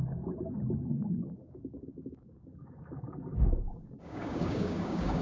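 Muffled low rumbling underwater, with one heavy low thump about three seconds in. About four seconds in it switches suddenly to the steady hiss of wind and open water at the sea surface.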